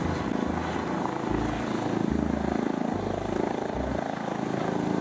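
ADAC air-rescue helicopter running on the ground with its turbine and main rotor turning, a loud, steady rotor and engine noise.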